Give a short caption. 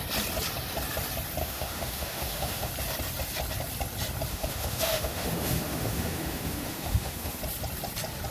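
High-pressure water jet hissing against a truck's wheel, chassis and fuel tank, with a steady engine hum underneath.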